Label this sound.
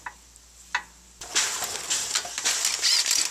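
impact wrench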